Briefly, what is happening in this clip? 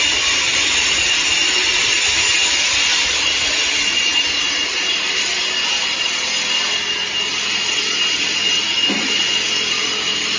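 Steady machine noise with a constant high whine over a broad hiss.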